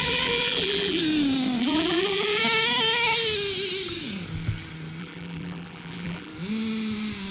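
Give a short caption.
Small nitro engine of a Redcat Earthquake 3.5 RC truck running, its pitch rising and falling again and again as the throttle is opened and let off.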